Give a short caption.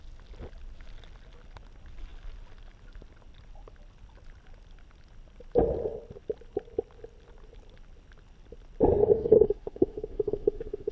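Muffled underwater sound of water sloshing and gurgling around a camera held just below the surface, with a low steady rumble underneath.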